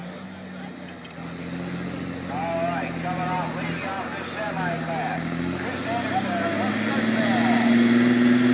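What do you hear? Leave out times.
Diesel engine of a 1988 Kenworth W900 pulling a sled under full load.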